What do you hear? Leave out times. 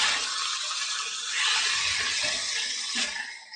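Boneless chicken pieces sizzling in hot oil in a nonstick frying pan while a silicone spatula stirs and scrapes them.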